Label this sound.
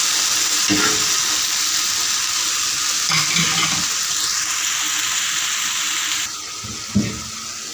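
frying chicken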